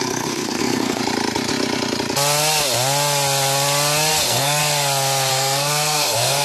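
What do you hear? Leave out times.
Stihl MS 382 two-stroke chainsaw cutting into a mahogany trunk under load.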